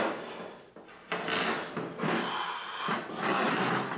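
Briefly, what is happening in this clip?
Steel drain-snake cable being pulled from the drain and worked back into a drum machine.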